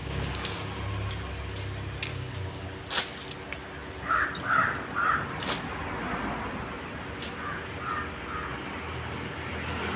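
A crow cawing three times in quick succession about halfway through, with a couple of fainter caws a few seconds later, over a steady low hum.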